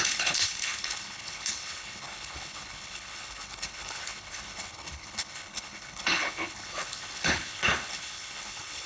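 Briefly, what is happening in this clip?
Oladyi batter frying in plenty of hot oil in a frying pan.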